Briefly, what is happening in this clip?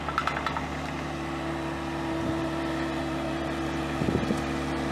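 Vermeer S800TX tracked mini skid steer's engine running steadily under work, with branches cracking and snapping a few times.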